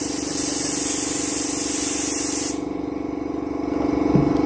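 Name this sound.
spray gun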